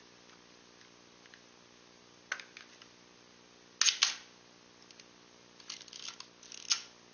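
Pentax Super-A 35mm SLR's mechanism being worked by hand: a single click, then a loud sharp double click about halfway through, a quick run of smaller clicks, and two more sharp clicks near the end, the sounds of the shutter firing and the wind and control mechanism.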